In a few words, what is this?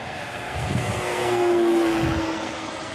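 RC airplane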